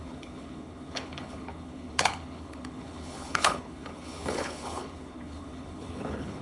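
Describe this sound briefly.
Clicks, knocks and scuffing of gear being handled on a wooden workbench as a jump starter and its clamp leads are packed into a zip-up carry case and the case is closed.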